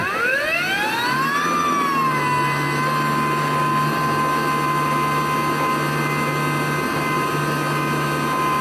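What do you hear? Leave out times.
Small milling machine's spindle motor spinning up.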